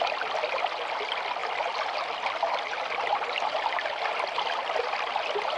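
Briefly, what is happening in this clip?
Small shallow stream running over stones, a steady trickling and splashing of water heard close to the surface.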